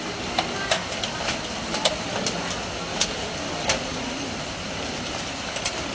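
Steady heavy rain pattering on a corrugated metal roof, with irregular sharp ticks of larger drops striking the metal.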